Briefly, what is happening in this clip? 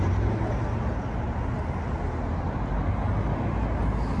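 Steady road traffic noise from passing cars.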